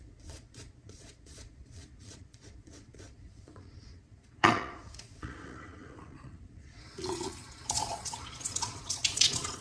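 Chisel and Hound shaving brush swishing lather over the face in quick, faint strokes, about four a second. A single knock comes about four and a half seconds in, and a tap runs at the sink near the end.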